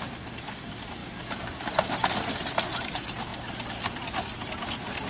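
Small 7¼-inch-gauge steam locomotive moving slowly over pointwork: light, irregular clicking and ticking over a faint steam hiss, growing busier about one and a half seconds in.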